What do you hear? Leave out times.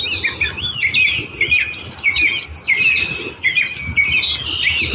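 A chorus of small woodland songbirds chirping and trilling over one another.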